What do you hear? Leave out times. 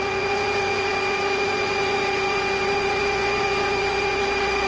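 Fighter cockpit intercom audio from an F-16's HUD tape recorder.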